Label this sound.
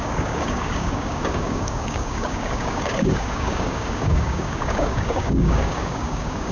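kayak paddle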